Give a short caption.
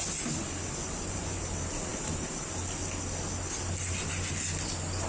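A knife cutting raw chicken off the bone on a steel table.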